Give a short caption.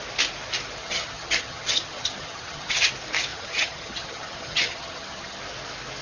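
Pepper grinder being twisted over the pan.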